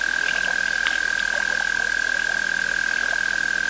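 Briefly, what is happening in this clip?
Frogs at a waterhole at night, calling in a steady, unbroken high-pitched trill that holds one pitch throughout.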